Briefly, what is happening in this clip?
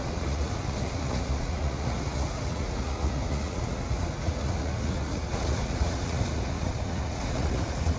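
Fast-flowing river water rushing, a steady loud noise with no let-up.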